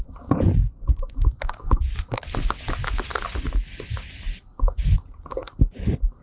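Gusty tropical-storm wind buffeting the microphone in irregular low rumbles, with raindrops tapping and crackling close by on umbrellas and the camera. A stretch of rain hiss runs from about two seconds in to just past five.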